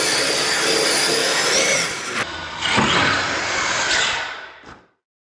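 Radio-controlled monster trucks' electric motors whining as they drive and jump, with a whine rising about one and a half seconds in and a sharp knock about two and a half seconds in. The sound fades out to silence about four and a half seconds in.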